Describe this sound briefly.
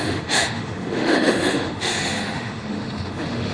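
A young woman breathing hard and unevenly: a string of short, sharp breaths in and out, over a low steady background hum.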